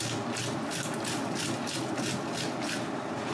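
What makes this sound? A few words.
fish scaler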